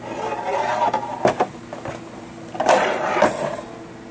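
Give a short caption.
Handling noise from the plastic housing of a magnifying lamp head being moved and turned over on a bench: rustling and scraping with several sharp knocks.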